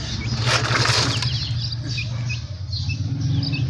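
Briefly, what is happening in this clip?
Aseel chicks peeping: a quick, continual string of short, high, falling chirps.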